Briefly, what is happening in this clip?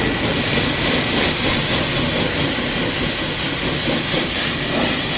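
High-velocity dog blaster dryer running steadily: a loud rush of blown air with a thin, steady high whine.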